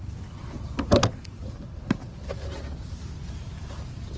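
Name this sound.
ice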